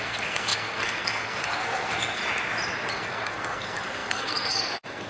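Table tennis rally: the ping-pong ball clicking off paddles and the table again and again, over the steady din of a large, echoing hall with other matches in play. The sound cuts out for an instant near the end.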